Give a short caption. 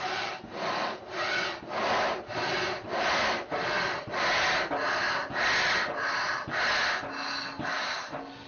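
SunPulse low-temperature Stirling engine, filled with air, starting up and breathing.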